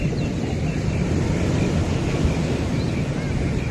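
Beach ambience: a steady low wash of ocean surf, with faint high chirps scattered through it.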